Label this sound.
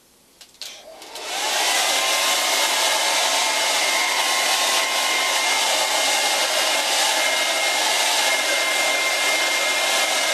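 hair dryer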